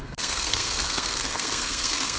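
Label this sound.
stream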